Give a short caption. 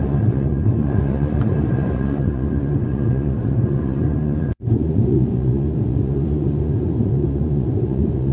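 Steady cabin noise of an Airbus airliner in flight, a deep even rush of engine and airflow heard from a window seat.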